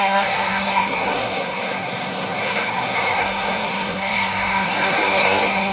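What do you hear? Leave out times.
CNC router spindle running with a 1/8-inch O-flute end mill boring into a 6061 aluminum plate: a steady motor whine with cutting noise on top.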